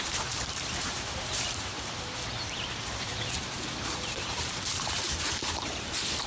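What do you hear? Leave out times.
A dog panting faintly.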